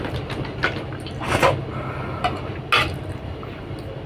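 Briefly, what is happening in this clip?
Metal spoon clinking and scraping against a plastic plate, with scattered sharp clicks and mouth sounds of chewing a meal of rice and noodles.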